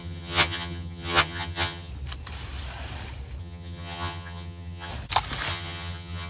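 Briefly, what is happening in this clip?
Garden fork tossing clipped spinach greens into a wooden compost bin.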